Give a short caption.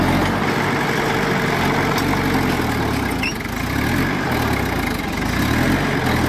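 Heavy earthmoving machine's diesel engine running under changing load.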